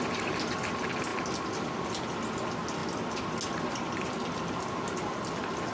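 Steady outdoor background hiss with faint scattered ticks and a faint, steady high hum.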